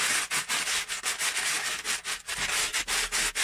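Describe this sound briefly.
Loose Lego bricks clattering and rattling as hands rummage through a plastic storage tub full of them: a dense, continuous run of small plastic clicks.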